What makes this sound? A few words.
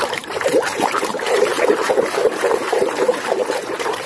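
water splashing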